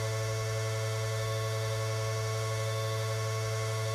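Steady electrical hum with one strong low tone and several fainter higher tones, from the Cessna 172's powered-up electrical system. The electric fuel pump is on and the diesel's glow plugs are preheating for a cold start, so the engine is not yet running.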